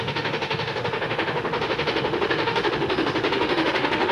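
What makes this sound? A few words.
steam train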